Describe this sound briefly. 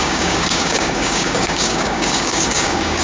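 Paper picture cards being leafed through and laid on a table by hand: soft rustles and a scattering of light taps, over a steady low hum.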